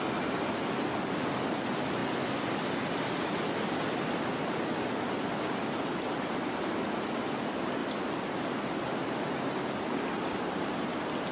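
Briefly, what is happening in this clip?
Steady outdoor rushing noise, even and unbroken, with a few faint high ticks.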